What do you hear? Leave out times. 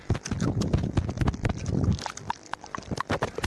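Rapid, irregular clicks and knocks with low thuds: fingers tapping on a tablet's touchscreen and handling the device close to its built-in microphone.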